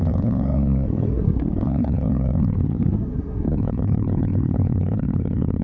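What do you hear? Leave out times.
Triumph Scrambler 1200 XC's 1200 cc parallel-twin engine running under way, with a few short dips as the throttle is eased off.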